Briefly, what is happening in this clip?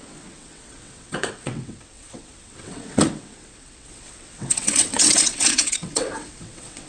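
Objects handled and set down on a desk: about half a dozen separate rustles, knocks and clinks with quiet between them.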